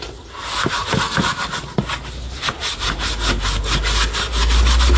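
Grade 1 wire wool scrubbed back and forth over the metal trays in quick, rasping strokes, about four a second, rubbing off the last traces of rust. A low rumble builds under the second half.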